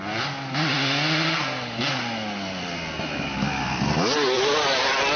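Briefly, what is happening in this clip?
KTM dirt bike engine revving hard, its pitch climbing and dropping again and again as the throttle is worked and gears change.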